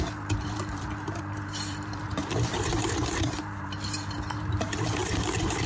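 Wire whisk beating thick rice-flour and coconut-milk batter in a glass bowl, its wires clinking and scraping against the glass in quick strokes. The strokes come in three bursts, near the start, about two and a half seconds in and near the end, over a faint steady hum.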